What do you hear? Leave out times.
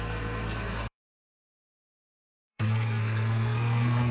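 A heavy machine's engine running steadily while its grapple crushes and pulls apart an old pickup truck.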